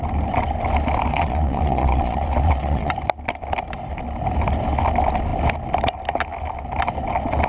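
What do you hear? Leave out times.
Wind rushing over the microphone of a camera moving fast along a bumpy dirt trail, with frequent rattles and knocks as it jolts over the ground.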